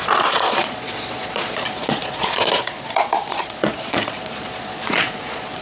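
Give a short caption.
Cardboard and paper watch packaging being handled and opened: scattered taps, clicks and short scrapes and rustles.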